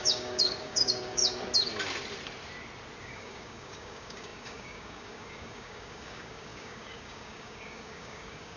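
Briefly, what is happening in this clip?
Level-crossing barrier drives humming steadily as the booms rise.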